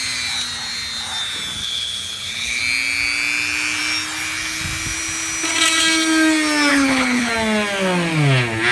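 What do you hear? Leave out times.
Handheld rotary tool with a small drill bit starting up and whining as it drills pilot holes into the old glued bristle knot of a vintage shaving brush handle.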